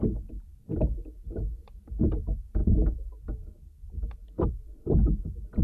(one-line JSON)
{"title": "Šlavantai, Lithuania - A boat swaying in the water", "date": "2019-06-28 11:30:00", "description": "Dual contact microphone recording of a wooden boat being gently swayed by the water. Some environment sounds - wind, birds chirping - also come through a bit in the recording, resonating through the boat surface.", "latitude": "54.16", "longitude": "23.65", "altitude": "127", "timezone": "Europe/Vilnius"}